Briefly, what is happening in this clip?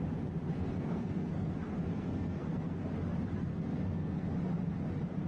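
Loud, steady busy-street ambience: low traffic rumble mixed with the chatter of a crowd on foot.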